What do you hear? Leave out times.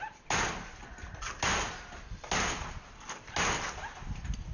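Hammer blows on a corrugated galvanized iron roof sheet.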